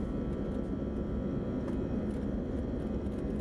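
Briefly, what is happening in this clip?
Airbus A320 jet engines heard from inside the cabin, spooling up for takeoff.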